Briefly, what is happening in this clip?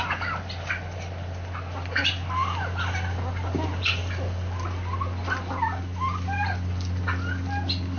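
A flock of chickens clucking and calling in many short overlapping notes while feeding, with scattered sharp clicks.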